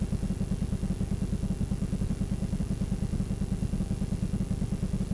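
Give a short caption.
Steady low electrical buzz with a faint hiss and a thin high whine: the noise of a blank stretch of videotape playing back static.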